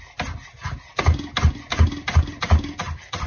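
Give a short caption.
Chef's knife chopping green onions on a bamboo cutting board: a quick, steady run of knocks as the blade meets the wood, broken by a few short pauses. It starts with a few separate cuts through garlic before the fast chopping sets in.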